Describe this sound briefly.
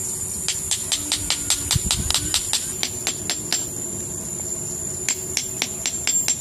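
Steady high-pitched drone of insects.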